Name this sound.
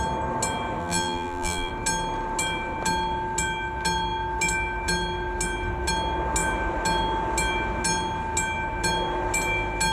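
crossing bell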